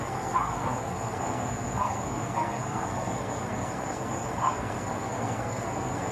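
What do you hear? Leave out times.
Night insects trilling in one steady high note over a low background hum.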